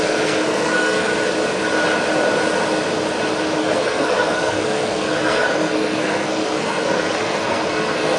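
Boeing 737 freighter's CFM56 turbofans running at taxi power: a steady rushing whine with a high held tone over lower hum.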